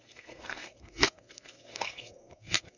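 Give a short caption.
Hands squeezing and kneading a large mass of fluffy slime in a glass bowl.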